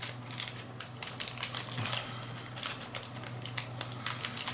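Irregular light clicks and crinkles of small plastic packaging being handled as a prebuilt vape coil is taken out, over a steady low hum.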